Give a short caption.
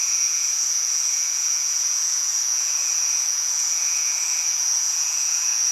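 Insect chorus: a steady, unbroken high-pitched trill.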